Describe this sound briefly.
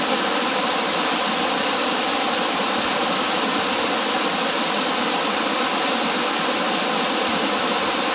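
Waterfall cascading down a rock face: a steady, unbroken rush of falling water.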